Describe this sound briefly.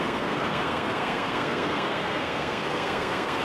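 Steady rush of whitewater, a river cascading over boulders below a footbridge.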